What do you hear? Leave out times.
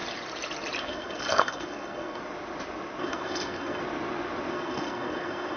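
A wooden spoon stirs and scrapes a thick seasoning paste in an earthenware pot.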